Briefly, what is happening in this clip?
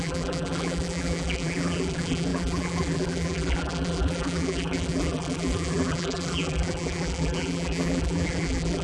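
Outdoor ambience of many short bird chirps scattered over a steady low background rumble.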